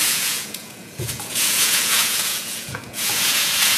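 Several long, rough rubbing and scraping sounds with a couple of soft knocks as avocados are handled and set into a bamboo fruit bowl.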